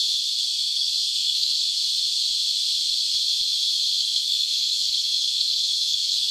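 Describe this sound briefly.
Cicadas singing: a loud, steady, high-pitched whine that holds without a break.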